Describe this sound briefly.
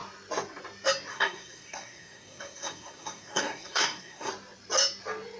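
A knife tip jabbing and scraping at the metal lid of a tin to widen a slot cut in it. The sound is a series of irregular sharp clicks and scrapes.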